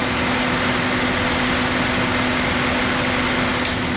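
Steady drone of a utility work truck's engine running, a constant hum under a broad rush of noise. One sharp click near the end as the metal hose clamp is handled.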